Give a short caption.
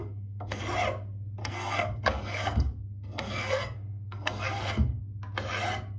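Hand file scraping back and forth on a brass part held in a vise. First a quick flurry of short strokes.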